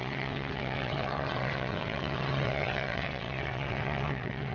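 Light helicopter's engine and rotor running steadily as it lifts off and flies low, a constant low hum with a rushing noise over it.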